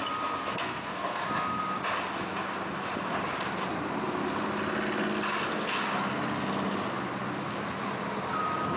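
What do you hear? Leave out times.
Hydraulic excavators running as they tear into a stadium's concrete and steel, with repeated crunching and clattering of breaking, falling debris over the steady engine noise.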